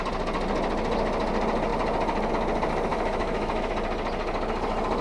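375 tractor's diesel engine running steadily with a constant low hum.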